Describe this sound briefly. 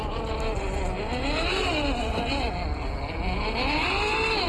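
Electric motor and gearbox of a WPL Toyota FJ40 RC truck whining, the pitch rising and falling in slow swells as the throttle is worked.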